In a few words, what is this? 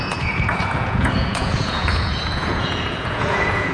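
table tennis ball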